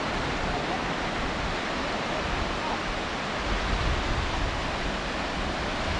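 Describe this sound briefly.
Steady wash of small surf on a sandy beach.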